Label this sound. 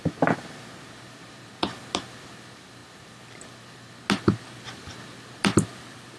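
computer clicks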